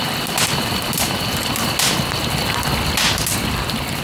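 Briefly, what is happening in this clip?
Background nature soundscape.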